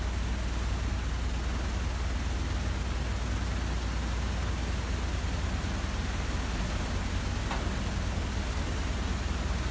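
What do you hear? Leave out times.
Oilfield drilling-mud shale shaker running: a loud, steady machine noise with a low hum while mud and cuttings work across the vibrating screen.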